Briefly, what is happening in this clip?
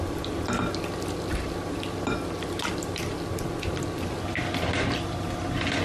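A silicone spatula scrapes melted garlic butter onto raw shrimp and stirs them in a glass mixing bowl: wet squishing and sloshing, with scattered sharp taps of the spatula against the glass. A steady faint hum runs underneath.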